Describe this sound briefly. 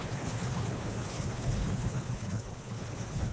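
Whitewater rapids rushing and splashing around a raft, with wind noise rumbling on the action camera's microphone.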